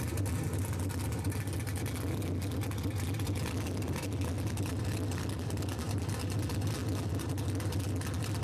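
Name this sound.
car exhaust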